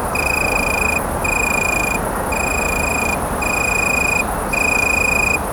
Rheinufer, Köln - Weinhähnchen (Oecanthus pellucens)
Italian tree cricket, Weinhähnchen, (Oecanthus pellucens) closeup in a bush
(Sony PCM D50)
4 August, 22:50